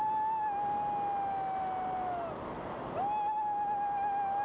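A person's voice holding two long, high whooping cries, each sliding up at the start; the first lasts about two and a half seconds and the second begins about three seconds in. Wind rushes on the microphone underneath.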